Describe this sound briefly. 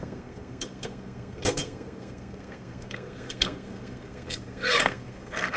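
Steel linkage arms of a DeWalt DW788 scroll saw and hand tools being handled on a workbench: scattered metal clinks and knocks.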